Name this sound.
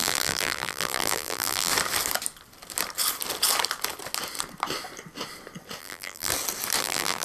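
snack bag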